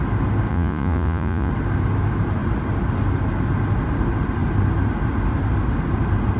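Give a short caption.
Cabin noise of a Boeing 737-900ER on approach, heard from a window seat beside the wing: its CFM56-7B engines and the airflow make a steady, deep drone.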